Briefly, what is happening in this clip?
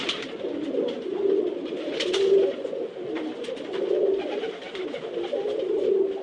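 Racing pigeons cooing steadily, a low warbling that goes on without a break, with scattered sharp clicks and taps.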